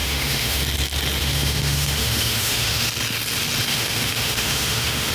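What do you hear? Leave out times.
A T-bone steak sizzling on the grate of a charcoal kettle grill, with crackling from the hot briquettes underneath.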